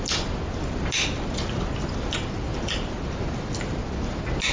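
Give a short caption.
A person chewing food close to the microphone.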